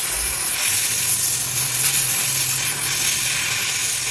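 Gas welding torch flame hissing steadily against truck-cab sheet metal, with a low uneven hum underneath.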